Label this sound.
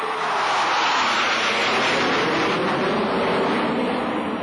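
jet aircraft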